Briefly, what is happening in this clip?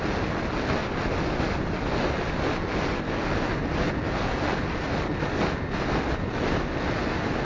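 A loud, steady rush of wind on the microphone of a camera riding on an electric RC foam plane in flight, with the plane's motor and propeller mixed in.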